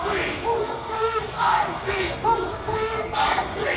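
Crowd of marching protesters shouting, many loud voices overlapping without a break.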